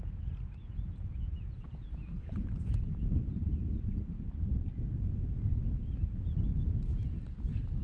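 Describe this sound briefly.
Strong gusty wind buffeting the microphone: a heavy low rumble that swells and eases in gusts, with a few faint ticks above it.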